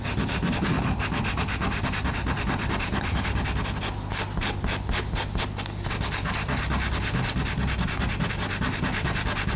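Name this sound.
pencil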